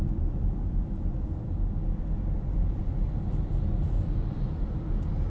interior of mooving car engine
Sound of mooving car engine recorded by the driver